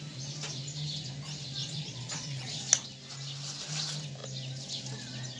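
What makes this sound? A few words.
birds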